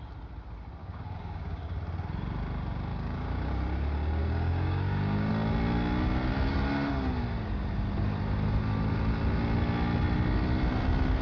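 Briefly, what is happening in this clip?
Bajaj Pulsar NS125 motorcycle's single-cylinder engine running on the move.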